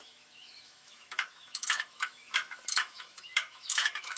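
Ratchet wrench clicking in short runs as it turns a heavy truck's clutch adjusting bolt, starting about a second in.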